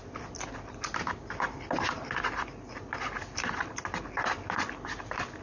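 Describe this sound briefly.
Close-up chewing and biting of rice and fried pork chop, with frequent sharp clicks and scrapes of a metal spoon against the lunch box and its lid.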